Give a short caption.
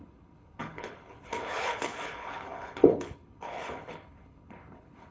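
A switched-off Bosch bagless cylinder vacuum cleaner being packed away.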